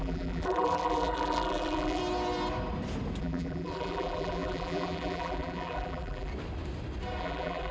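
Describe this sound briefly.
Diesel freight locomotive air horn blowing for a grade crossing.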